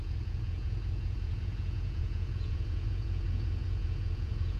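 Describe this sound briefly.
Pickup truck engine idling steadily as the truck reverses up to a trailer.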